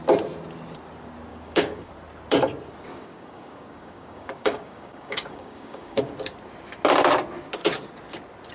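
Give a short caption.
Sharp metallic clicks and clinks as circlip pliers work the retaining circlip out of a brake master cylinder's bore.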